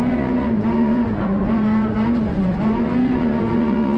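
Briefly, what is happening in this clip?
Peugeot 208 R2 rally car's 1.6-litre four-cylinder engine running hard at high revs, heard from inside the cabin. The engine pitch holds high, dipping briefly and climbing back several times.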